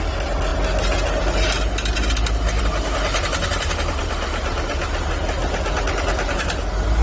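The Cummins diesel engine of a 2004 Soosan (Junjin) SD1000 crawler drill rig running steadily. Near the end a whine rises in pitch and the engine gets louder.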